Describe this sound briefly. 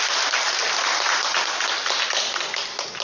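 Audience applauding, with sharp individual claps standing out from the general clapping.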